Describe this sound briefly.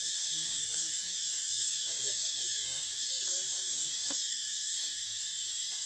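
Steady, unbroken shrill chorus of insects, several high-pitched tones held without pause.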